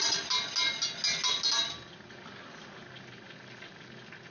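A utensil stirring and scraping in a pan of melted butter and white pepper, quick strokes about four or five a second. It stops abruptly about two seconds in, leaving a faint steady hiss.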